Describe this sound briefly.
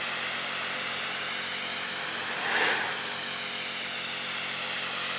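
Pressure washer jet spraying a car's door and sill: a steady hiss of high-pressure water, with a faint even hum underneath.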